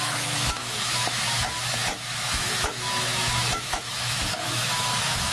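Ground meat and sliced sausage sizzling in a metal wok while a metal spatula scrapes and turns them, the scrapes coming about twice a second over a steady frying hiss.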